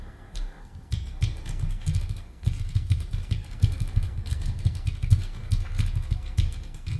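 Typing on a computer keyboard: irregular key clicks with dull low thuds underneath as code is edited.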